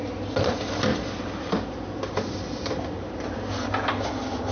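Light knocks and taps of boxes and small containers being set down and slid onto a kitchen cabinet shelf: three sharp knocks in the first two seconds, then a few fainter taps.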